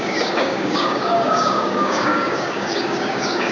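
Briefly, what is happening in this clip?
Many small birds chirping and calling over a steady hiss of background noise, with rapid repeated high chirps throughout.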